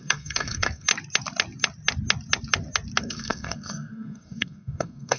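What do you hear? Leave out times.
A hand-held rock being struck with a hard object.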